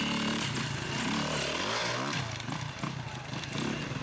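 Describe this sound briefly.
Enduro dirt bikes revving as they ride past on a dirt course, the engine pitch rising and falling with throttle and gear changes.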